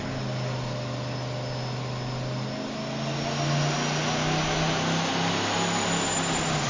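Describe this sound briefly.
Turbocharged small-block V8 making a pull under load on an engine dyno: the engine note climbs with a thin rising turbo whistle over it.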